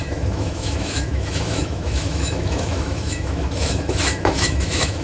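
A steel kitchen-knife blade being stropped on a cotton kitchen towel after sharpening, to clean off the burr: a series of soft rubbing strokes along the cloth, with one sharp click about four and a half seconds in.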